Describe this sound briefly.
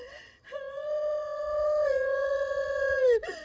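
A high-pitched voice crying and wailing: three long held cries with short sobbing breaks between them.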